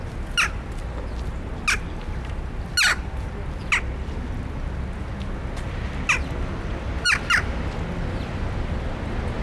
Vokzalnaya sq., Novgorod - voczalnayasq
Recorded near the entrance of Novgorod-Na-Volhove train station on Zoom H5.
Squeaky birds, road traffic, waterfall from a roof.
Novgorodskaya oblast', Russia, 24 January 2017, ~12:00